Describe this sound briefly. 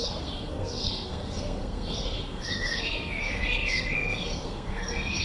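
Songbirds singing and chirping.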